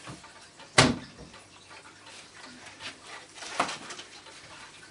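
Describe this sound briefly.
Glass hood door of a wooden grandfather clock being shut and latched: a few sharp knocks and clicks.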